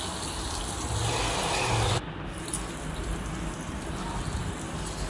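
Sliced red cabbage, carrot and bell peppers sizzling in oil in a miniature kadai, a steady hiss that drops abruptly in level about two seconds in and carries on lower.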